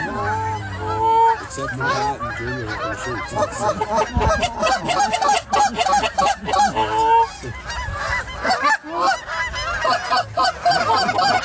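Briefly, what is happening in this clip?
A large flock of Canada geese honking, many calls overlapping without a break.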